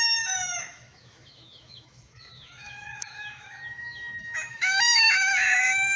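Rooster crowing: one long crow ends about half a second in, and another long crow starts about four and a half seconds in. Faint short chirps come in between.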